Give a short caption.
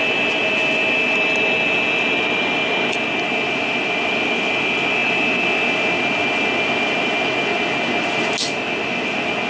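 Steady machine hum with a high whine over it, broken by sharp snips of small scissors cutting soft candy.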